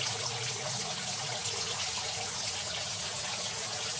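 Thin streams of water draining from an IBC tote aquaponic grow bed and splashing into the fish tank below, a steady trickling.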